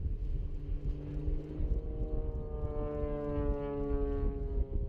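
A passing engine hum whose pitch falls slowly as it goes by, building from about a second in, heard over wind rumble on the microphone.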